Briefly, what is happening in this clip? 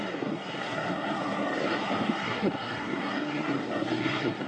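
Boeing 767-322ER's twin jet engines at taxi idle.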